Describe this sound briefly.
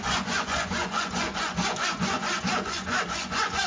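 Lidl Japanese-style pull saw crosscutting a small wooden batten by hand, in fast, even back-and-forth strokes. The uploader finds the blade not sharp: it also cuts on the push stroke and has to be pressed down hard.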